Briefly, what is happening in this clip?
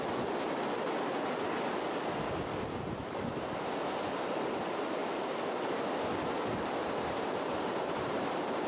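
Steady wash of small sea waves breaking on a sandy beach, with wind buffeting the microphone.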